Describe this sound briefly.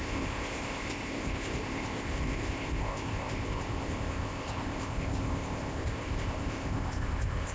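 Steady background rumble and hiss with faint light clicks here and there.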